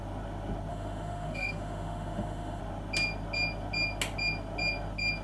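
Induction hob's touch-control keys beeping as the heat setting is tapped up, each short beep confirming a key press: a single beep, then a run of six quick beeps at about two or three a second, with one sharp click among them.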